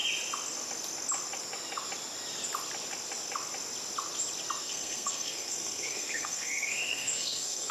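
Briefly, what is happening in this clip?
Forest ambience.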